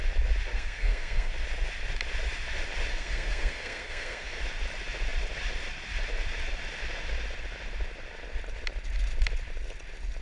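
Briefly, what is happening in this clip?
Mountain bike ridden fast downhill on a dirt trail, heard from a GoPro on the rider: a constant rumble of wind on the microphone under the hiss of tyres on dirt.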